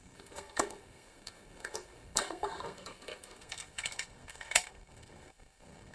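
A run of small clicks and knocks as the fuel pump assembly is lowered into the fuel tank and its retaining ring is fitted, with one sharp click about four and a half seconds in.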